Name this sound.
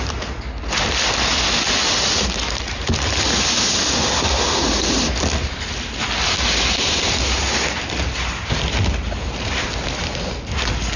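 plastic sheet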